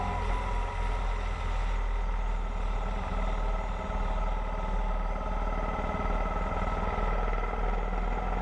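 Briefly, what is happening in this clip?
Motorcycle engine running at cruising speed under loud wind rush on the helmet.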